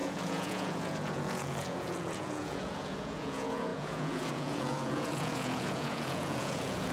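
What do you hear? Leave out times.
Engines of two racing super trucks running nose to tail around an oval.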